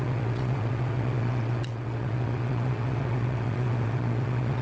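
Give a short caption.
An engine running steadily at constant speed, a loud even drone with a strong low hum.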